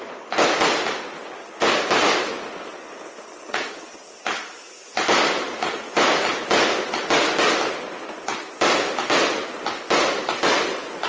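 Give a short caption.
135-shot consumer firework cake firing shot after shot.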